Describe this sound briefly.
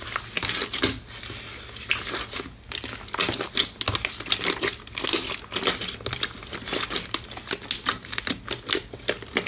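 Hands kneading, squeezing and pulling apart blue slime: dense, irregular sticky crackles, pops and crinkling.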